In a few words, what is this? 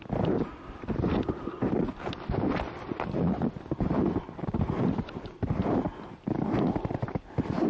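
footsteps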